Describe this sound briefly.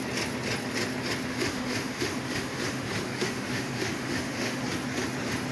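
Bluecrest Rival mail inserter running at production speed: a steady mechanical hum with a rapid, even clacking from its feeders, gripper arms and transport.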